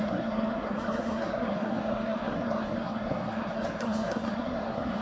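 Steady machine hum with several held low tones, like a workshop fan or cooling unit running, with a few faint ticks over it.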